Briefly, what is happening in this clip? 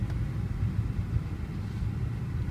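Steady low rumble of a car on the move: engine and road noise as heard from inside the car.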